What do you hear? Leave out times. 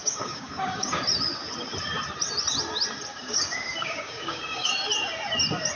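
Forest birds chirping, a dense run of short, high, falling chirps with some lower calls among them.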